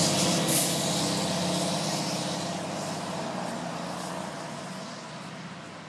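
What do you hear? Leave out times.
2007 Spartan Gladiator/Crimson fire engine's diesel engine pulling away. It is loud as the truck passes and fades steadily as it drives off down the street.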